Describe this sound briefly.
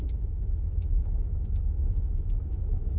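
A vehicle being driven, with a steady low rumble of engine and road noise. Scattered small ticks and knocks run through it.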